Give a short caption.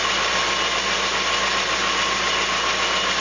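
Sawmill band saw and its drive running steadily: a constant machine drone with a held tone, unchanging throughout.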